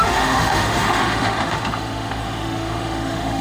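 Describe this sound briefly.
Case SV300 skid steer's 90 hp diesel engine running steadily.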